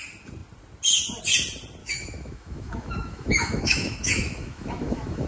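Baby macaques giving a string of short, high-pitched squeaks and chirps, with low rustling and handling noise between them.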